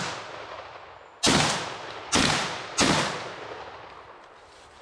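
Shotgun fired four times in quick succession, one shot right at the start and three more about a second and a half, two and a quarter, and three seconds in. The gaps between shots shorten, and each report dies away over about a second.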